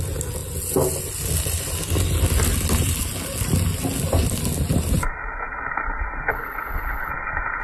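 Marinated chicken kabab pieces sizzling on a wire grill over an open wood fire, with scattered crackles and pops from the burning wood. About halfway through the sound turns duller, losing its top.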